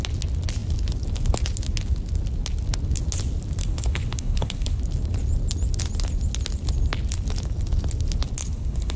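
A steady low rumble with irregular sharp crackles and clicks throughout.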